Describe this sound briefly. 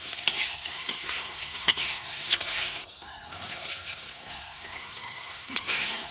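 Shrimp sizzling in hot oil in a wok as they are stir-fried with a metal spatula, with sharp clacks and scrapes of the spatula on the wok.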